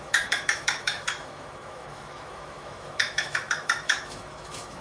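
Two quick runs of sharp clicking taps, about six in each and about five a second, the first about half a second in and the second about a second and a half later, then a soft thump near the end.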